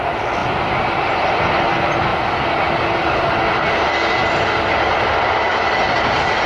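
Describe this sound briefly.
Freightliner Class 66 diesel locomotive, its two-stroke EMD V12 working under power, hauling a train of freight wagons past.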